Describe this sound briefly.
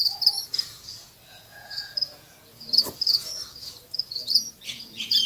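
Red-vented bulbul nestlings begging at the nest, two bursts of high, rapid chattering calls, over a steady series of short high chirps that runs throughout.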